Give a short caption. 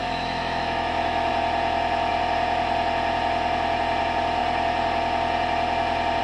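Bench grinder motor running at full speed with a steady whine, just up to speed after starting.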